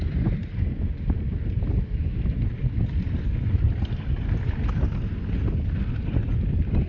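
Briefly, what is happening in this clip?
Wind buffeting the microphone while a mountain bike rolls fast down a dirt singletrack, its tyres rumbling over the ground, with frequent small clicks and knocks as the bike rattles over bumps.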